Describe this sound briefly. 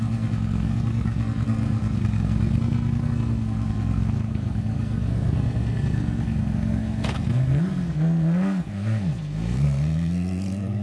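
Porsche 997 GT3 rally car's 3.8-litre flat-six, built by Tuthill to R-GT spec, idling loudly with a slightly wavering note.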